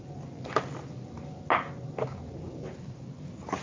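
Clear plastic toy packaging handled by hand: a few short, sharp crinkles and clicks, the loudest about halfway through.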